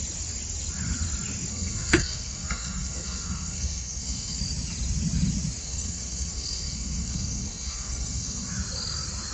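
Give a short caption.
Insects chirping in a field.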